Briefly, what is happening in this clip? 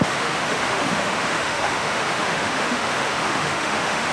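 Rushing creek water, a steady hiss that grows gradually louder, with a few short clicks scattered through it.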